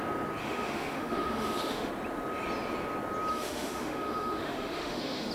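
Steady rushing of a fast-flowing river, with a few bird chirps over it and a thin, steady high tone that stops near the end.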